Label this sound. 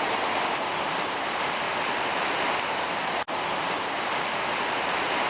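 waterfall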